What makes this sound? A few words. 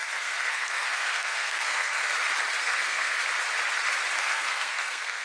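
applause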